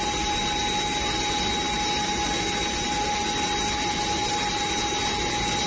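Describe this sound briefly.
Steady machinery noise from bottle-blowing equipment running: an even rushing with a constant whine over it, no change in pace.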